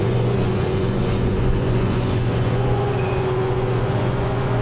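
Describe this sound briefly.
John Deere 6950 self-propelled forage harvester and a New Holland tractor running together while chopping grass for silage: a loud, steady machinery drone.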